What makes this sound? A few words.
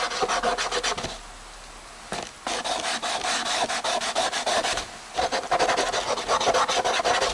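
charcoal drawing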